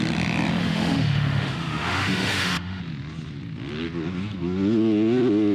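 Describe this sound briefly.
Four-stroke motocross bike engines revving hard, the engine pitch repeatedly climbing and dropping.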